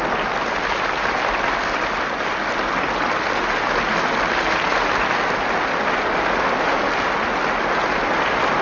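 A large stadium crowd applauding: dense, steady clapping from thousands of people.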